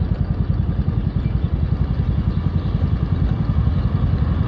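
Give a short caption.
Motorcycle-and-sidecar tricycle engine running as it drives closer, a rapid low pulsing rumble that grows gradually louder.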